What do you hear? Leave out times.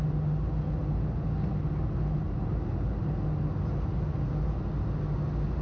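Steady cabin noise of an Airbus A320 in descent: a constant low engine hum over rushing airflow, heard from a window seat over the wing.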